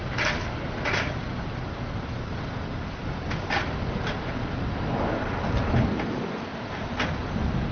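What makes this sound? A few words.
vehicle noise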